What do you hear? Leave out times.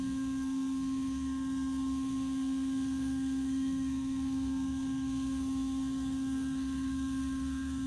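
Brother Speedio W1000Xd2 machining centre milling aluminium with a 3 mm carbide endmill at 16,000 rpm: a steady spindle tone over the hiss of cutting and flood coolant.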